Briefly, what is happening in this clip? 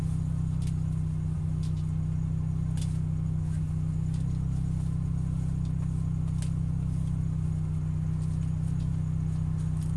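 Car engine idling steadily while the car is stopped, heard from inside the cabin.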